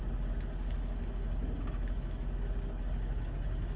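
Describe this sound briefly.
Semi truck's diesel engine idling, a steady low rumble heard inside the cab, with a few faint clicks.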